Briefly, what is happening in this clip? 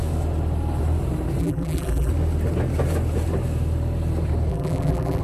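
Kato excavator's diesel engine running steadily under working load, heard from inside the cab as the machine digs and swings mud.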